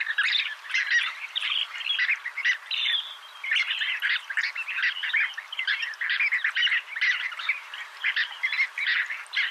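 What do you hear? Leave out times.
A flock of birds calling all at once: a dense, unbroken chatter of short, rapid, overlapping high calls.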